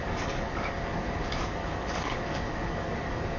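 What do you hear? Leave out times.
A few light clicks and taps of chopsticks against plates and takeout boxes over a steady background hum.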